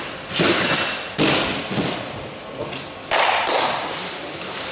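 A series of about six thumps from a gymnast's feet striking a sprung fast-track tumbling track during forward tumbling take-offs and landings, the sharpest about one and a half seconds in.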